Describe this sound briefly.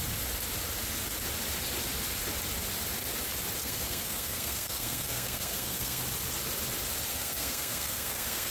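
Heavy rain pouring steadily onto a gravel driveway and street, an even hiss of rainfall.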